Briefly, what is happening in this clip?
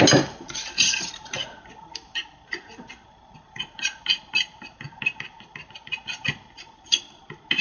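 Metal palette knife mixing acrylic paint with glazing medium on a palette.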